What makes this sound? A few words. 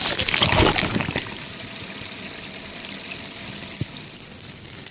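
water sound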